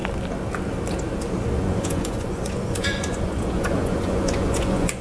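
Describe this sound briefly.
Silicone spatula spreading chunky meat sauce over a ricotta layer in a ceramic baking dish: wet squishing with light scrapes and clicks against the dish, over a steady low hum.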